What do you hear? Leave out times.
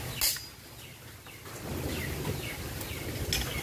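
Hands working at the bolts of a scooter's rear brake disc: low rubbing and handling noise.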